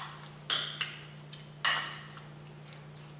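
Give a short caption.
A utensil clinking against a bowl while sliced pork is mixed in its soy and rice-wine marinade. The clinks are sharp and irregular, often in twos and threes, and each rings briefly.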